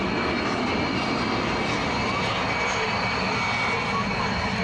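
Aermacchi MB-339 jet trainer's Viper turbojet running at taxi power: a steady high whine over an even engine rush.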